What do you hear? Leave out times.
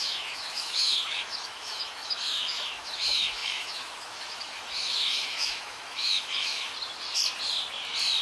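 Bird calls: rapid, repeated high-pitched chirping for about the first two-thirds, cutting off suddenly. Fainter, thinner held calls follow.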